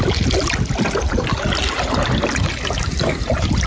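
Wind rumbling on the microphone, with small waves lapping and splashing against the hull of a canoe on open water.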